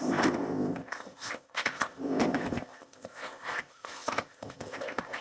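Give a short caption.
Plastic drum of a Ridgid K9-204 drain cleaning machine being handled: irregular knocks, scrapes and thuds as the flexible shaft is coiled by hand inside it and the plastic cover is fitted back on.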